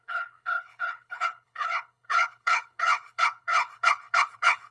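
Turkey box call played in a long run of yelps, about three notes a second, growing louder and raspier after the first couple of seconds.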